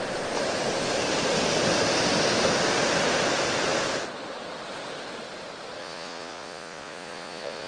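Sea surf washing on a beach, a louder, surging wash that cuts off abruptly about four seconds in, followed by a quieter, steady wash of waves.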